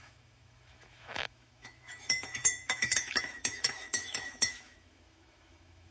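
Metal spoon stirring coffee in a ceramic mug, clinking rapidly against the sides for about three seconds with a ringing tone.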